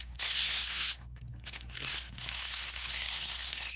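Water sloshing and gurgling in a jug as a man drinks from it, in two swigs: a short one near the start and a longer one from about two seconds in.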